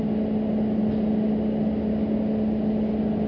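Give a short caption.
Steady machine hum with one constant low tone.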